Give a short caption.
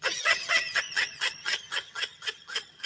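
High-pitched snickering laughter.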